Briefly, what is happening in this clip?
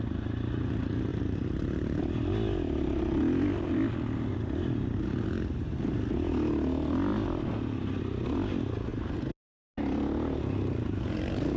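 GasGas dirt bike engine running under throttle on a dirt trail, its pitch rising and falling as the rider works the throttle.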